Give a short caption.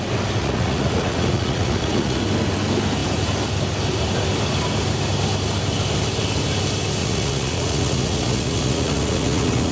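Freight train of covered hopper cars rolling past at speed.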